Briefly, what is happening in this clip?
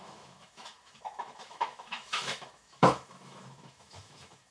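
Glass whisky bottles knocking and clinking as they are moved about on a table while a bottle is picked up. There are a few sharp knocks.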